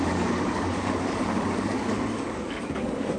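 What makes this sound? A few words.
truck engine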